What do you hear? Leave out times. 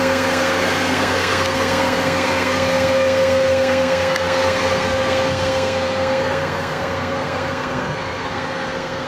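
Diesel engine of a rail-mounted maintenance-of-way track machine running as it rolls past on the rails, with a steady droning note.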